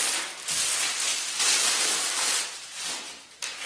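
Thin clear plastic bag crinkling and rustling as a backpack is pulled out of it. It comes in bursts, with a lull about three seconds in.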